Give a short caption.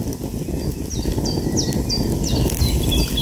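Woodland birds chirping and singing throughout, over a steady low noise of wind and a wood fire burning in a small twig stove, with occasional light crackles.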